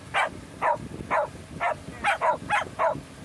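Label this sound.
dog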